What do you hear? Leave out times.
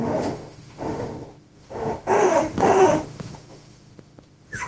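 Five-week-old bichon frise puppies at play, giving many short, squeaky little growls and yips that rise and fall in pitch, with a few light clicks.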